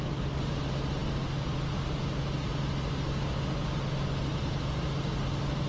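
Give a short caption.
Helicopter in flight, a steady loud drone with a strong low hum that does not change.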